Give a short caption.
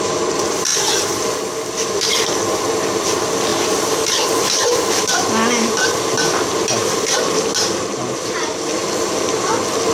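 Stir-frying in an aluminium wok: a metal spatula stirs and scrapes vegetable stalks and meat while they sizzle in the hot pan. Sharp clinks of the spatula against the wok come in clusters.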